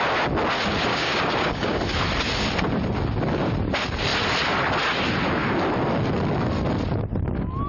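Freefall wind rushing over a camera microphone during a tandem skydive, loud and steady. It drops away sharply near the end.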